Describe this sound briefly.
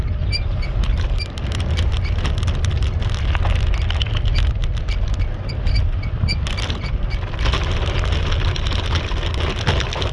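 Bicycle tyres crunching and rattling over a gravel and dirt trail while riding, with wind buffeting the microphone as a steady low rumble underneath.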